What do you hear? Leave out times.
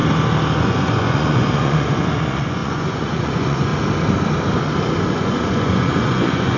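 Ducati Scrambler Desert Sled's air-cooled L-twin engine running at a steady cruise under way, with rushing wind and road noise.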